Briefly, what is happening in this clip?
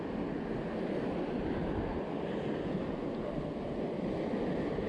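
Surf washing up on the beach, with a steady wind rumble on the microphone.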